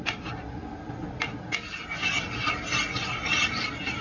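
Metal spoon tapping a few times against a frying pan, then scraping and stirring eggs around the pan from about two seconds in.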